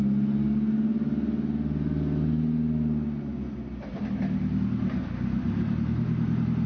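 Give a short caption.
Propane engine of a 1991 Mitsubishi 5,000 lb LP forklift running as the truck is driven about, its pitch rising and falling as the engine revs up and eases off several times. A few short knocks and clatters come through along the way.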